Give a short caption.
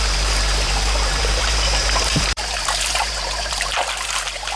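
Small rocky forest stream trickling and splashing over stones, a steady even rush of water.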